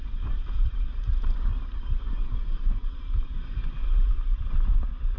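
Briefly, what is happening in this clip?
Mountain bike riding along a dirt singletrack: a steady low rumble of wind on the microphone and tyres rolling over the dirt, with a few sharp clicks and rattles from the bike.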